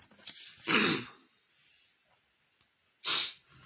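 A person's short cough or throat-clear about a second in, then a brief rustle of paper a little after three seconds as the sheet under the camera is changed.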